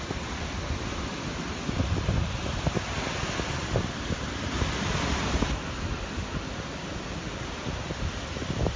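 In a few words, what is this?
ocean waves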